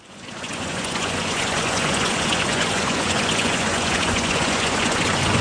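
A brief loud burst at the very start, then steady outdoor background noise, an even rushing hiss, fades in and slowly grows louder, with a low rumble building near the end.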